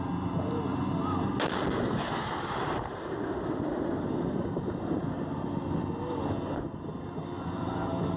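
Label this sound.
cannon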